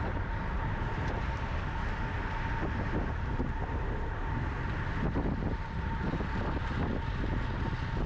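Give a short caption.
Steady rush of wind on the microphone of a camera carried on a racing bicycle at speed, with a thin high tone running under it.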